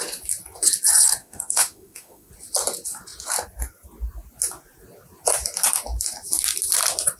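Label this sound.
straw wrapper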